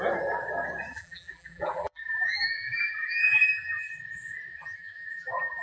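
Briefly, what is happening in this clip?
Animal calls at a zoo enclosure: short chirping calls that glide up and down over a steady high-pitched tone.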